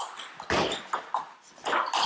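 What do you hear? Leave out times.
Table tennis rally: the celluloid ball knocking against bats and table in quick irregular succession, with sports shoes squeaking briefly on the hall floor.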